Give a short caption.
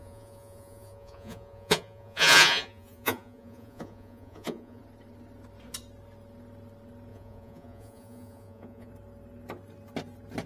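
Scattered clicks and knocks of tools and metal parts being handled inside a refrigerator cabinet, over a steady electrical hum.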